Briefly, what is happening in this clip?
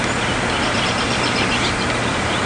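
Small songbirds chirping and calling here and there over a steady background hiss.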